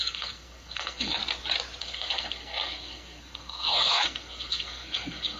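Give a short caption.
Steel folding-knife blade slicing through a sheet of paper.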